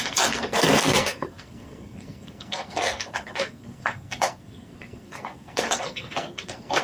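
Crinkling and crackling of a plastic Skittles Gummies pouch being tugged and worked by hand at its pull-to-open top, which will not tear open. The loudest burst of crinkling comes about half a second in, followed by scattered crinkles and crackles.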